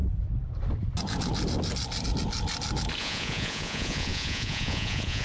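Wind buffeting the microphone, then, about half a second in, bluegill frying in oil in a pan on a camp stove: quick crackles at first, settling after a couple of seconds into a steady sizzle.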